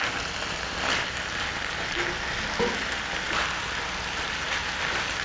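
Cabbage, carrots, onions and potato chunks sizzling in oil in an enamelled cast-iron pot, a steady hiss, while a spatula stirs them through, with a few soft scrapes and knocks.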